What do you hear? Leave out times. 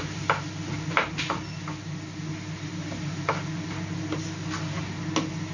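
Food sizzling in a pan as it is stirred, with scattered sharp clicks and knocks of the utensil against the pan over a steady low hum.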